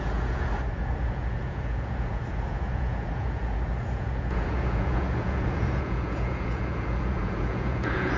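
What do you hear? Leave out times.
Cabin noise of a 500 series Shinkansen running at speed: a steady, loud low rumble with rushing noise over it, shifting abruptly in tone several times.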